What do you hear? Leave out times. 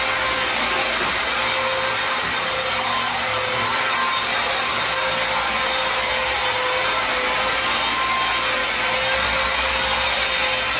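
Continuous sanding of a faux-marble wall finish with very fine 3000-grit sandpaper, polishing it toward a mirror shine. A steady rubbing hiss with a faint even hum underneath.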